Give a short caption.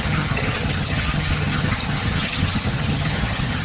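A few faint clicks.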